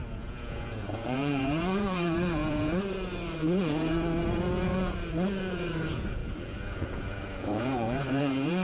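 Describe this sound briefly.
KTM motocross bike engine under hard riding, revving up in quick rising sweeps through the gears and dropping back off the throttle again and again, with a few short dips where the rider backs off.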